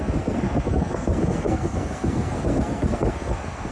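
Car moving slowly, heard as a low, irregular rumble with wind buffeting on the microphone.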